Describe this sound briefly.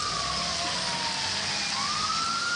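Ambulance siren wailing.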